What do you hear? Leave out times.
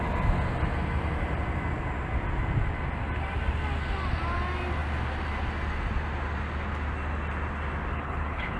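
Steady low rumble of outdoor city background noise, with faint constant hums above it and no distinct events.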